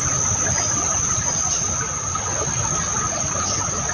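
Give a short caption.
Steady, high-pitched chorus of insects, unbroken throughout.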